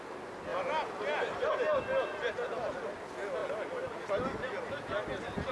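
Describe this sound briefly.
Several men's voices calling and talking at once, distant and indistinct.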